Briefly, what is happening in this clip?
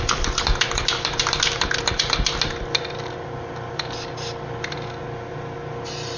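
Aerosol spray paint can shaken hard.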